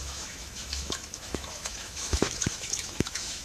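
Pigs eating watermelon scraps on a concrete floor: scattered short crunches and clicks of chewing and trotters, coming more often in the second half.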